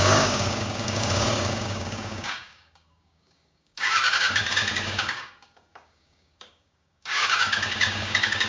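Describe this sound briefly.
Honda CBR250R MC19's electric starter cranking its four-cylinder engine in six separate bursts, each starting with a rising starter whine and stopping abruptly, with pauses between. The repeated long cranking is a hard start: the engine turns over without settling into running, enough to risk overheating the starter motor.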